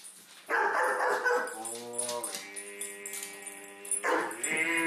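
Weimaraner barking in loud bursts about a second in and again near the end, with drawn-out whining, howl-like notes between, reacting to a voice spoken through a cardboard wrapping-paper tube.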